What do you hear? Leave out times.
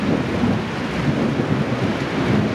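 Thunderstorm.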